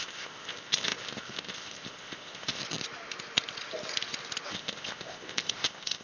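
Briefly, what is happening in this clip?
Plastic clips on a Honda Pilot grille being pried with a plastic trim tool: irregular sharp clicks and snaps as the tabs holding the chrome trim to the grille backing pop loose, with plastic scraping and rattling between them.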